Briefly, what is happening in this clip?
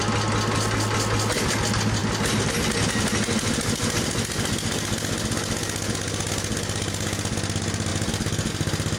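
Old garden tractor's small air-cooled engine running steadily and loudly, fresh off repairs to its idler pulley and a newly wired kill switch.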